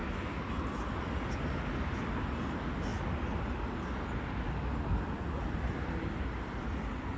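Steady jet engine rumble of an Airbus A350 wide-body airliner landing, heard across the airfield as it comes down onto the runway.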